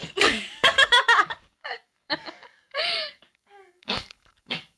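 A girl's voice making a string of short, separate vocal noises, some breathy and some voiced with a wavering pitch.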